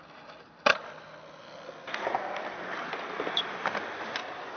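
Skateboard on concrete: a sharp clack of the board hitting about a second in, then polyurethane wheels rolling with small clicks from about two seconds on, and another sharp clack near the end.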